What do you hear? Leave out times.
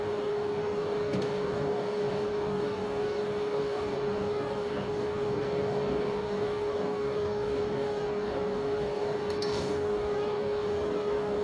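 Barge unloading machinery running with a steady hum and one constant tone, over a haze of noise.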